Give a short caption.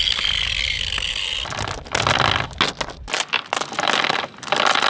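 Rusty steel anchor chain clanking and rattling in irregular clatters as the links are handled and pulled out.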